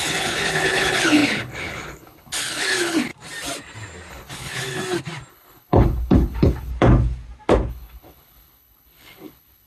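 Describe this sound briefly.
Hand work setting a board into clay adhesive mortar: irregular knocks and thuds.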